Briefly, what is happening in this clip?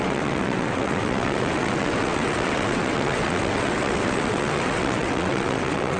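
Snowmobile engine and track running steadily at trail speed, a loud, even noise with a low steady hum beneath it.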